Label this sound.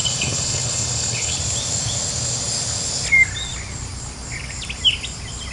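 insects and birds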